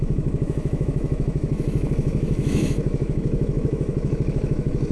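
Motorbike engine idling steadily with an even, rapid putter while the bike stands still. A short hiss sounds about two and a half seconds in.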